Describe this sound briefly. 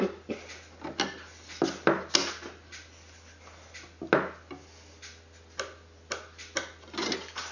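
Light clicks and knocks of wood and clamps being handled.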